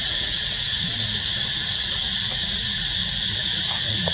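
Steady, high-pitched drone of forest insects, an even chorus that does not change.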